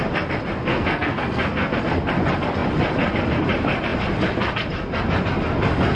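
3 ft narrow-gauge passenger car rolling along the track: a steady clatter of steel wheels on rail, with many rapid, irregular clicks. One sharper click near the end.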